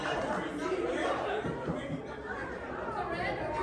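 Low chatter of several voices talking quietly at once, with no one speaking into the microphone.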